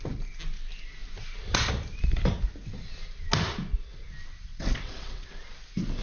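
Footsteps and knocks on a wooden floor strewn with debris, with three sharper thumps about two, three and a half and five seconds in.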